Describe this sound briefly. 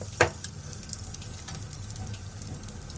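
Wood fire crackling and popping in a fireplace, with a steady low hiss under scattered sharp pops.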